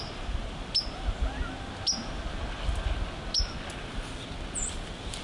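A small songbird giving four sharp chip notes spread over about three and a half seconds, each a quick downward flick in pitch, with a fainter higher call a second later.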